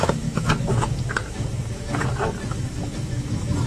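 Small cardboard box handled by hand, its lid flaps moved: faint scattered taps and rustles over a low room hum.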